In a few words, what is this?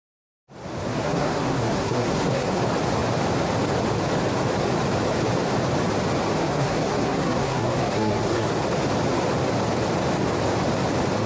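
waterfall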